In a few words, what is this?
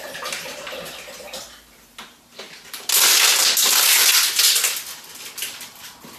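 wrapper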